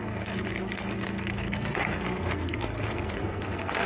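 Plastic bag and foam packing crinkling and rustling as they are handled and opened, with a sharp crackle about two seconds in and another burst near the end, over a steady low hum.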